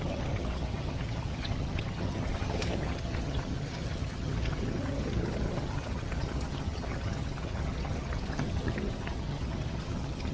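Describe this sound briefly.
Chunks of beef deep-frying in bubbling hot oil: a steady sizzle full of fine crackles and pops.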